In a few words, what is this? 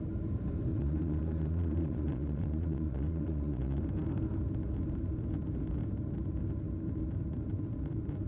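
jet engine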